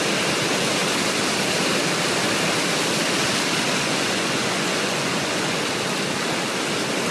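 Heavy rain pouring down in a storm, a steady, even hiss with no thunder.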